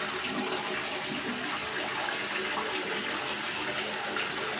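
Water running steadily into a bathtub, a constant rushing hiss.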